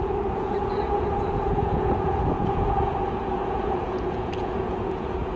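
Passenger train crossing a long railway bridge: a steady low rumble with a continuous drone.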